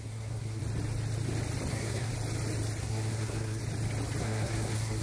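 Heavy rain and wet-road noise heard from inside a car: a steady low hum under an even hiss.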